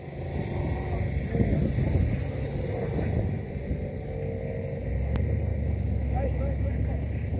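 Steady low rumble of wind buffeting the microphone, with faint voices calling across the water about six seconds in.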